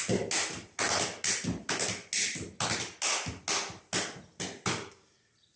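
Hand slaps on the legs and boots, claps and heel clicks of a Hungarian Roma men's slapping dance (bokázós csapássorozat): a quick run of sharp hits about three a second, stopping about four and a half seconds in.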